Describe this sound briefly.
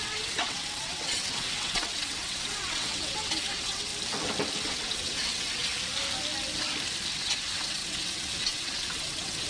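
Chopped cabbage and meat sizzling in a wok while a spatula stirs and scrapes against the pan.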